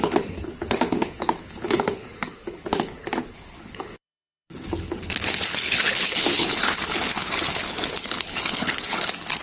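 Hard plastic toy parts clicking and knocking together as a canopy is fitted onto its pole. After a short break about three and a half seconds in, a clear plastic bag crinkles steadily as toy pieces are pulled out of it.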